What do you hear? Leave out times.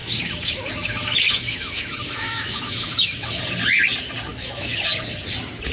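Budgerigars chirping: many short, quick chirps scattered throughout.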